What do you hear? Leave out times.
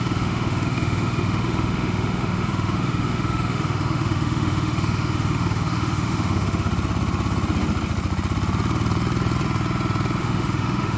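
Circa-1970 Gravely walk-behind tractor running with its brush hog attachment, the engine pulling steadily while the stacked rotary blades cut brush.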